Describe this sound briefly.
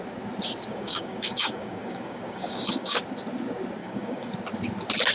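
Paper handling as a card envelope is opened by hand: scattered light crinkles, rustles and small clicks.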